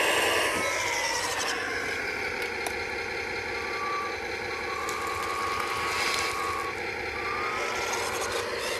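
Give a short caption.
1/14-scale radio-controlled CAT excavator working its boom, arm and bucket: a whining motor sound that rises and falls in pitch.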